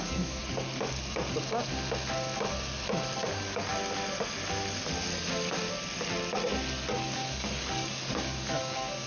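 Seafood and vegetable filling of cuttlefish, potatoes and broccoli sizzling in a frying pan while a spoon stirs it. Short knocks and scrapes of the spoon against the pan come every half second or so over a steady sizzle.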